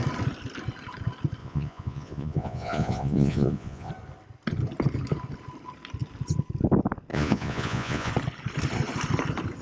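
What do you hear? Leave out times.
Downhill mountain bike riding fast down a dirt and gravel trail: tyres rolling and crunching over loose ground, with the bike clattering over bumps and wind rushing over the camera microphone. The noise eases off briefly a few times.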